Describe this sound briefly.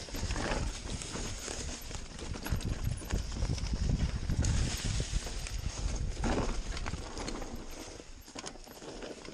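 Mountain bike clattering and rattling at speed over a rough dirt trail, with irregular knocks as it hits bumps and roots over the rumble of tyres on dirt and leaves.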